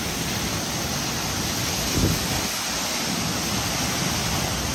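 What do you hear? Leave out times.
Steady rush of surf with wind buffeting the microphone, swelling and easing now and then.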